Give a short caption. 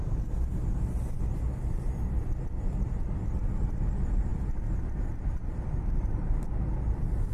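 Steady low rumble of road and engine noise heard from inside a moving car, with a hiss swelling briefly a couple of times.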